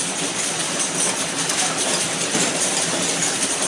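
Ampoule cartoning machine running: a steady mechanical run with light, rapid clicking and clinking as trays of glass ampoules are conveyed and fed.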